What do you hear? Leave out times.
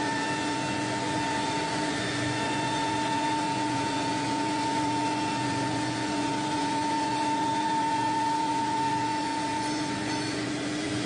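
CNC nesting router running: a steady spindle whine over the rush of its dust extraction as it machines a wooden board.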